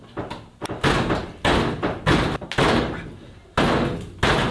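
The rusted-shut driver's door of a 1976 Chevy K10 pickup being shoved and banged from inside: about nine heavy metal thuds, each with a short rattle, spaced roughly half a second apart. The door will not open because its latch is frozen with rust.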